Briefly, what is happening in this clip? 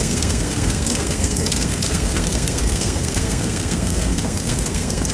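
A steady rumbling noise with a dense crackle running through it.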